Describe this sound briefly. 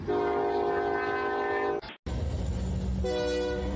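Train horn sounding over the rumble of a train.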